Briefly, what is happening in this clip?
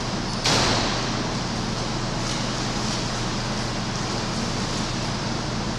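Indoor swimming pool ambience: a steady low hum under an even wash of water noise as a swimmer kicks on her back.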